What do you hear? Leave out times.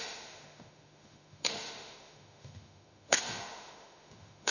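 Badminton rackets striking a shuttlecock back and forth in a doubles rally.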